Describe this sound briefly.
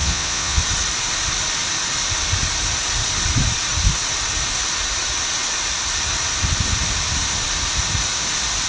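Steady high hiss throughout, with soft low gusts of wind buffeting the microphone now and then.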